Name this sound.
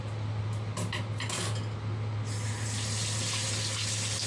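water tap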